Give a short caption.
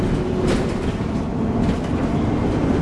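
Cabin sound of a 2006 MAN Lion's City NG313 CNG articulated city bus under way: a steady engine and road rumble with frequent short knocks and rattles.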